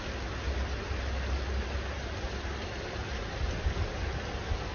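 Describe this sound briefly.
Heavy rain falling steadily, an even hiss.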